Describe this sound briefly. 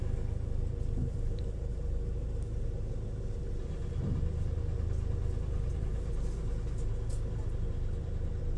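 Hyundai New Super Aerocity city bus engine running at idle, heard from inside the cabin as a steady low hum.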